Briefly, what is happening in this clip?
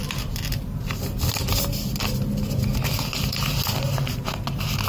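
A sheet of A4 paper being folded and creased by hand, with irregular crinkles and small sharp crackles as the paper bends and is pressed flat.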